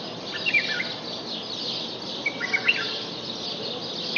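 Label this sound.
bird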